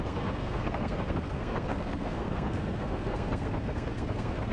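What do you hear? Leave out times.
Heavy wind rushing over the microphone on a moving Yamaha V Star 1300 motorcycle, with the steady low hum of its V-twin engine underneath.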